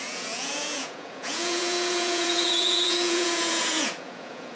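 Cordless drill driving two screws into wood. A short first run of about a second rises in pitch as the motor spins up. After a brief pause comes a longer, steady run of about two and a half seconds that cuts off sharply.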